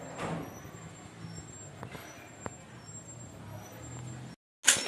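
A motor vehicle's engine running steadily with a low hum, swelling briefly about half a second in, with a few faint high chirps above it. Near the end it cuts off abruptly, and after a moment's silence a loud voice begins.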